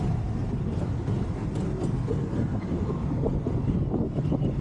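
Steady low engine rumble mixed with wind noise on the microphone, with a few faint knocks.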